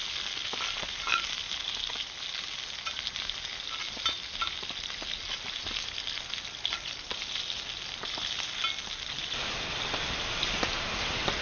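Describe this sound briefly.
Food frying in oil in a cast iron skillet over a wood fire: a steady crackling sizzle with a few sharp pops.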